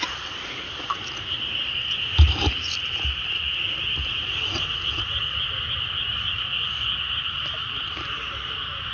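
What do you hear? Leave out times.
Steady outdoor night chorus of frogs and insects, a continuous high trill that does not break.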